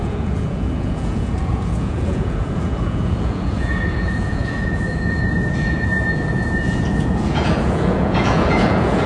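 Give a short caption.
New York City subway trains running through the station.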